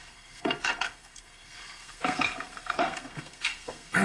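Knives and forks clinking and scraping on dinner plates, in a few short clusters.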